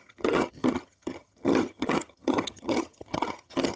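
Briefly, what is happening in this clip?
Close-miked chewing and crunching of chalk eaten as a thick paste by the spoonful.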